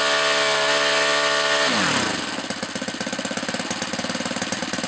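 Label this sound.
model engine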